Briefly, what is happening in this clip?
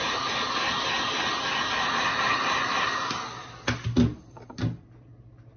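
Genesis GHG1500A electric heat gun blowing steadily.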